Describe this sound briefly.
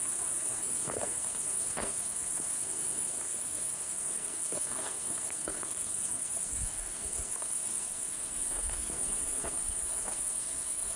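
Crickets chirring in a steady high-pitched drone, with faint scattered clicks and a few low thumps.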